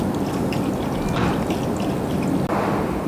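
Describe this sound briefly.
Short chirping bird calls, a few in a row, over a steady outdoor hiss.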